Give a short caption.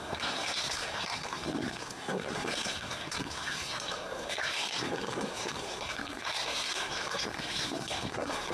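Water splashing and dripping in irregular small splashes, from kayak paddle strokes and small waves slapping against the concrete pilings of a pier.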